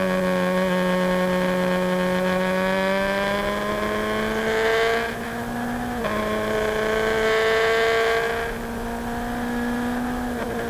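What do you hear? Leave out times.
Formula Renault 2.0 race car's four-cylinder engine at high revs, heard from the onboard camera.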